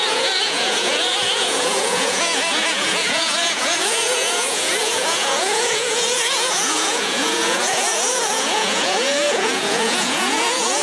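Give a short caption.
Several radio-controlled off-road race cars buzzing round together, their small motors revving up and dropping back over and over and overlapping one another.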